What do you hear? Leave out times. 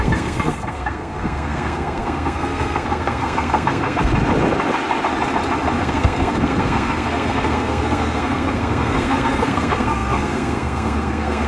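Heavy diesel earthmoving machinery running steadily: a Shantui crawler bulldozer's engine working under load, with its steel tracks clanking and rattling.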